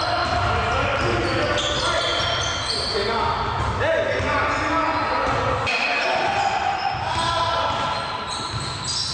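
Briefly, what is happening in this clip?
Basketball bouncing on the wooden floor of a gym during a pickup game, with the players' voices in the large hall throughout.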